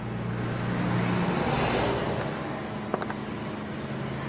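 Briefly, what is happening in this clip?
Road traffic over a steady low hum.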